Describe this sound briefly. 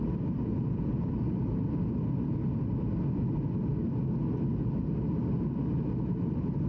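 Steady cabin noise inside a Boeing 737-900ER: the rush of air and hum of its CFM56-7B engines, loud and unchanging, with a thin steady tone running through it.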